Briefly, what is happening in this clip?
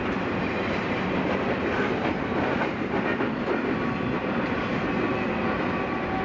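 BNSF double-stack intermodal freight train passing close by: the locomotives' multi-note air horn sounds as they approach.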